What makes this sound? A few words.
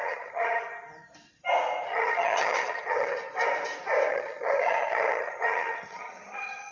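dog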